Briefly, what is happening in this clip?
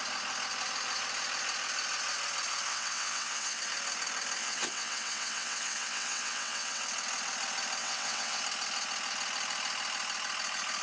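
Dodge Ram 3500's 5.9-litre Cummins turbo-diesel inline-six idling steadily.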